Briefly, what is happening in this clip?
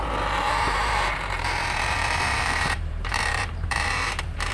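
Mini excavator digging, its diesel engine running steadily under frequent sharp clanks and creaks as the bucket works the soil.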